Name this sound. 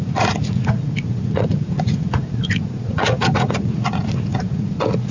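biscuits in pan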